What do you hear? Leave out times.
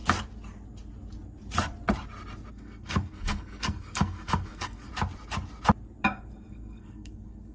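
Kitchen knife chopping food on a cutting board.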